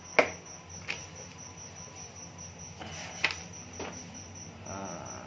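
A cricket chirping steadily in high, rapid, evenly spaced pulses, with a few sharp taps and the rustle of paper being handled; the loudest tap comes about half a second in.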